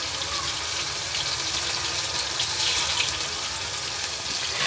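Cornflour- and rawa-coated bombil (Bombay duck) fish shallow-frying in hot oil: a steady hissing sizzle with scattered small pops, one louder near the end.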